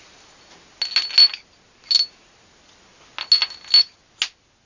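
Steel gearbox gear and splined shaft of an Adler MB250 clinking against each other as the gear is handled and slid onto the shaft by hand: a few sharp metallic clinks about a second in, one near two seconds, and a quicker run of clinks near the end, each with a brief ring.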